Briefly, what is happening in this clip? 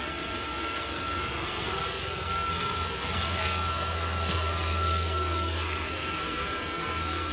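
Inside a London double-decker bus on the move.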